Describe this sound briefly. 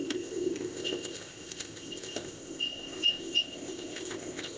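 Axial SCX10 RC rock crawler's brushless motor whining faintly as the truck crawls over boulders, its pitch wavering up and down with the throttle, along with scattered clicks and knocks of tyres and chassis on stone.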